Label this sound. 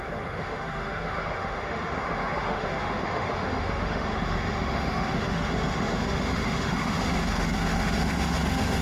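diesel locomotive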